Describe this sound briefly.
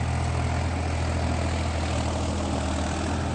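Mahindra 275 DI TU XP Plus tractor's three-cylinder diesel engine running steadily under load, pulling a cultivator through flooded paddy mud.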